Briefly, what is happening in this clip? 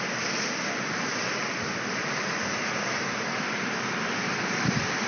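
Steady wash of storm surf breaking on the shore, mixed with wind.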